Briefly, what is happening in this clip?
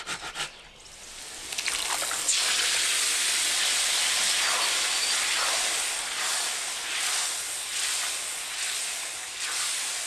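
Ripe tomatoes rasped on a metal box grater into a plastic bowl, a quick steady run of scraping strokes with birds chirping over them.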